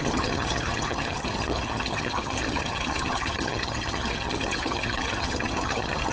Frauenplan, Weimar, Deutschland - fountain and distant drone
Weimar, small fountain at Frauenplan square. Also a distant drone of unclear origin can be heard.
(Sony PCM D50)
Weimar, Germany, 27 January 2016